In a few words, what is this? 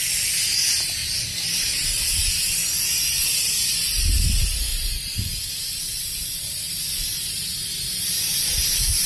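drone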